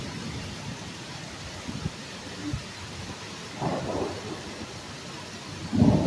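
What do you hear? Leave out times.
Heavy rain pouring steadily in a windy storm.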